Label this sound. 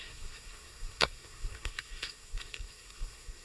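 tackle box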